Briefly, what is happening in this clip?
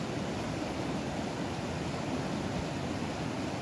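Fast mountain stream rushing and splashing over rocks in a steady rush of water.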